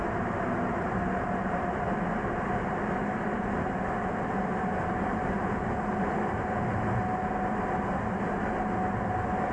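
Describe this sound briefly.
Sapporo Municipal Subway 9000 series rubber-tyred train running underground, heard from inside the car.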